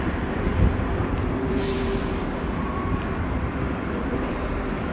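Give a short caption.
GWR Hitachi Class 800-series Intercity Express Train rolling slowly over pointwork: a steady rumble of wheels on rails.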